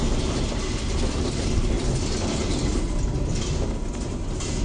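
Steady engine and road noise inside the cabin of a vehicle driving along. The hiss eases a little about halfway through.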